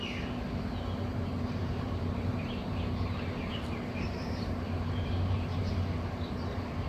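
Steady low mechanical hum with a faint scattering of bird chirps.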